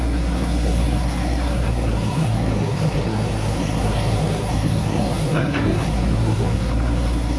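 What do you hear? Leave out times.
Hitachi Zaxis 130 amphibious excavator running steadily at work.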